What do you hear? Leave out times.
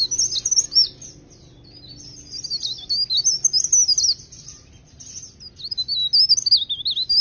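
Cikrak daun (blerengan), a caged leaf warbler, singing hard.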